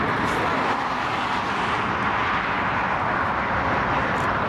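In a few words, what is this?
jet airliner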